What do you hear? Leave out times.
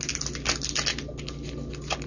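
McDonald's paper food packaging being handled and opened.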